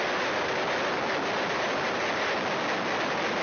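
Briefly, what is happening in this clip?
Factory Five roadster race car's V8 engine running hard under throttle, heard from the cockpit with wind rushing over the microphone.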